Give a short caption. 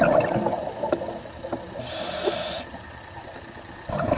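Scuba diver breathing through a regulator underwater.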